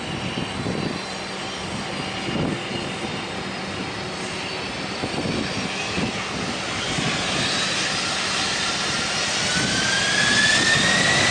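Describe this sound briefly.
McDonnell Douglas MD-11 freighter's three jet engines spooling up to takeoff power.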